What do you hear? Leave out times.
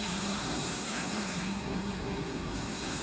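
Metalworking machines running: a press hums steadily, with a few sharp metal clanks as steel pieces are fed into its die. After a short quieter spell with one knock, a drill press bores through the centre of a steel tractor wheel, a steady machine drone with coolant being poured on.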